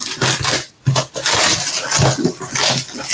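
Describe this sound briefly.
Plastic shrink-wrap crinkling and tearing as it is pulled off a cardboard hobby box of trading cards, in irregular rustles and crackles.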